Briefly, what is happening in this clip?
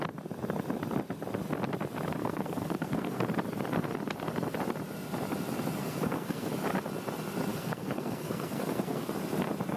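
Wind rushing and buffeting over the microphone of a moving motorbike, mixed with the running of small motorbike engines at cruising speed.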